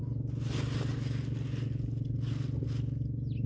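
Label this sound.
handling noise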